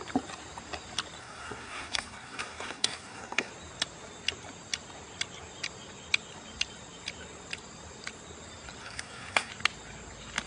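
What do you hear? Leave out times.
A man chewing and biting charred grilled duck.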